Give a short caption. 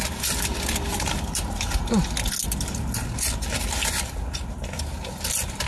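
Close-up eating sounds: a crunchy taco shell being bitten and chewed and paper food wrappers rustling, heard as a run of irregular small crackles and clicks.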